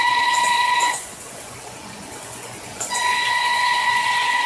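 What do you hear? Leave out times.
Steady high-pitched whine of a TETRIX robot's DC drive motors as it turns in place on mecanum wheels.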